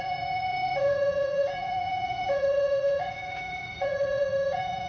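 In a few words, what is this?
level crossing alarm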